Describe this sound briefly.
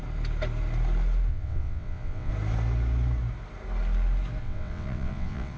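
Jeep Wrangler's engine revving in repeated surges as it crawls over rock ledges, rising and falling in pitch, with a few sharp knocks.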